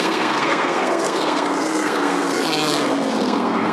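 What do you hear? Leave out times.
Racing pickup truck engines at full throttle on an oval track. Their pitch sweeps up and down as trucks pass by again and again.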